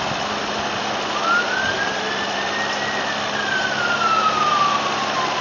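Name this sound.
siren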